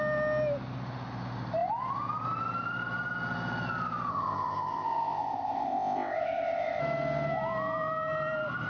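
Fire engine siren wailing. It winds up about one and a half seconds in, falls away slowly over several seconds, then winds up again near the end. A steady, higher tone sounds briefly at the start and again in the middle.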